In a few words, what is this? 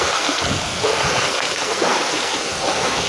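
waterfall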